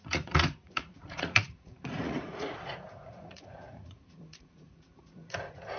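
Teak locker door on a sailboat opened by its push-button latch: a few sharp clicks as the catch releases, then rubbing and scraping of the wooden door and its contents about one and a half to three and a half seconds in and again near the end.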